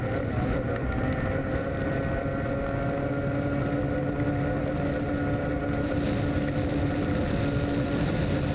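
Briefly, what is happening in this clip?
Formula 1 tunnel race boat's outboard engine running hard, heard on board.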